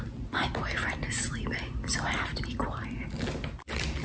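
A woman whispering, keeping her voice down because someone is asleep nearby. It cuts off suddenly just before the end.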